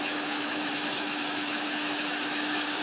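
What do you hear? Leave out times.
Steady turbine whine and rush of a parked twin-jet airliner, with a fixed high whistle over a lower hum.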